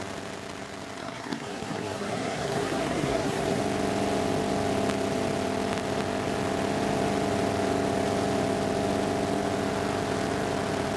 Jūrmala, Latvia, EMF at firefighters; base
slow walk with electromagnetic device Ether around Jurmala's firefighters base
Vidzeme, Latvija, 21 July 2020